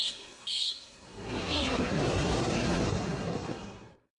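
Three short high blips, then a rush of noise like surf that swells up, holds and fades away, cutting off just before the end.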